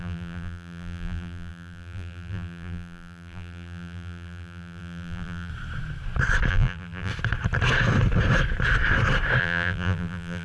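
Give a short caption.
Lifted Jeep Cherokee's engine running at low revs as it crawls over rocks.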